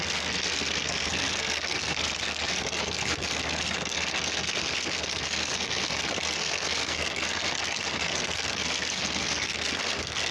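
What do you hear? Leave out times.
Very heavy rain pelting the roof and windscreen of a moving car, heard from inside the cabin: a dense, steady hiss of drops, with a low, steady hum beneath from the car on the wet road.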